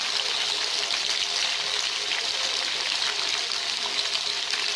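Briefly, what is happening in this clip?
Cubes of white tofu frying in hot oil in a shallow pan: a steady sizzle.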